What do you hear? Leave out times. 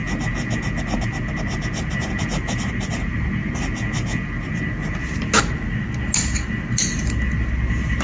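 Coloured pencil scratching on paper in quick back-and-forth shading strokes, over a faint steady high tone. A few sharp clicks break in.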